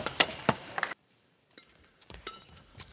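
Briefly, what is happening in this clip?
Badminton rally: sharp, separate racket strikes on the shuttlecock.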